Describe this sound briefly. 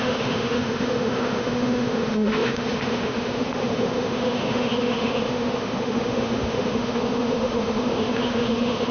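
A swarm of honeybees buzzing around the swarm trap, a steady hum.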